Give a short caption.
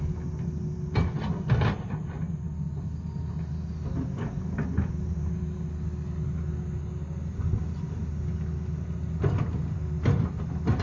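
Tata Hitachi hydraulic excavator's diesel engine running steadily under load while its bucket works broken rock. Irregular sharp clanks and knocks of the bucket and rock sound over the engine.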